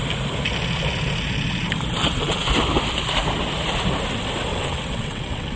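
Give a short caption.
Water splashing and sloshing as large dogs wade and swim, over a steady low wind rumble on the microphone.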